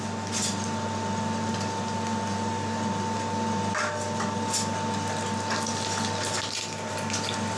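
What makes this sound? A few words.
meat grinder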